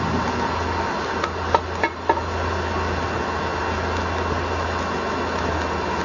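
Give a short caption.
Steady rushing hum of a running forge.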